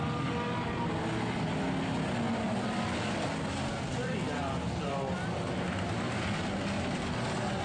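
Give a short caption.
Engines of a field of enduro race cars running laps on a dirt oval, a continuous mix of engine noise whose pitch rises and falls as cars pass, with spectators' voices mixed in.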